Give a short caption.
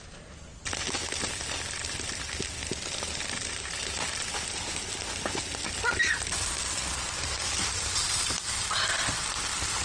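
Food sizzling as it fries in hot oil in a pan.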